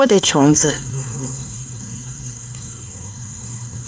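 A voice speaks briefly in the first second. Under it and then alone, an insect in the garden makes one steady, high-pitched, unbroken trill.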